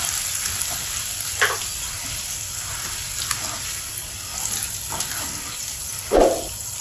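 Okra strips deep-frying in hot oil, a steady sizzle that thins toward the end. Light scrapes and clinks of a wire-mesh skimmer in the pan come through it, with one sharp knock about six and a half seconds in.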